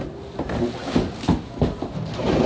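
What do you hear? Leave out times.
Cardboard box rustling and scraping as a heavy 14-inch cut-off saw is lifted out of it, with many short knocks and bumps of the machine against the box.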